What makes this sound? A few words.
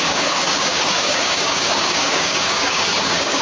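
running water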